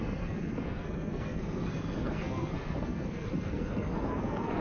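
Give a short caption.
Steady wind buffeting the microphone on a moving motorcycle, with the rush of engine and road noise underneath.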